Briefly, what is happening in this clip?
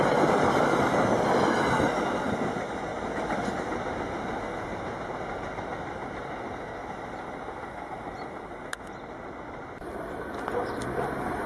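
SEPTA Silverliner electric commuter train sounding a multi-tone horn in long, short and long blasts.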